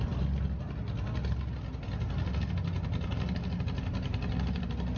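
A vehicle engine runs close by with a deep, steady rumble. A fast, even pulsing from its exhaust grows stronger from about halfway through.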